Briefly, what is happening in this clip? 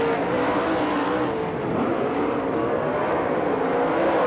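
Engines of racing vehicles running steadily, several pitches at once, wavering slightly up and down.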